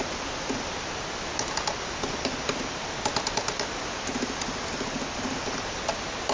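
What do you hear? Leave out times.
Light typing on a laptop's chiclet keyboard.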